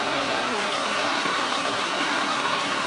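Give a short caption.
Ship's diesel generator engine idling on a no-load test run just after its overhaul, a steady mechanical running clatter.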